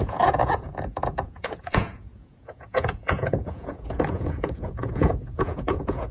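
A Phillips screwdriver driving a screw back into a plastic battery cover, with the cover handled against the plastic housing. It makes a run of small clicks and ticks, one sharper click about one and a half seconds in, and a short pause just after.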